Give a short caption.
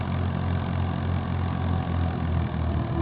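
Fiat 480 tractor's three-cylinder diesel engine running steadily under load, driving a wheat thresher, with the thresher's drum and fan whirring.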